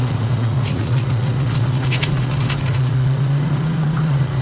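Polaris RZR Pro R's 2.0-litre four-cylinder engine running at a steady cruise on a dirt trail, its note drifting slightly up and down with the throttle. A thin high whine rises and falls along with it, and a few faint ticks come through.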